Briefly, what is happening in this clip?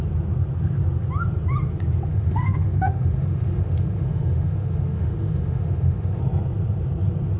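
Rottweiler puppy whimpering.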